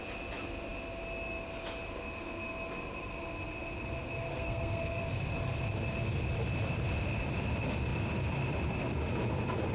interior train subway underground metro leaves covered station and departs overground
leaving, departing, travel, station, departs, tunnel, underground, light-rail, field-recording, train, subway, travelling, interior, leaves, metro